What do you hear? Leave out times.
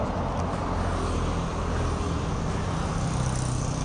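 Road traffic.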